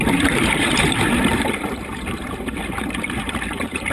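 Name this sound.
scuba regulator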